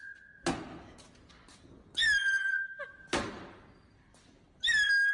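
Whistling firecrackers going off: a high whistle of about a second, holding nearly steady in pitch, cut off by a sharp bang, twice, and a third whistle starts near the end.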